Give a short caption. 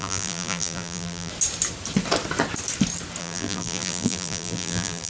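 Dog rummaging in a pile of clothes.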